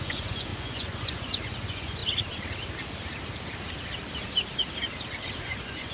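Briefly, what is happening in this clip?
Ducklings and chicks peeping.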